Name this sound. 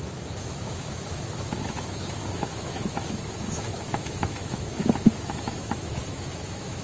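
ambience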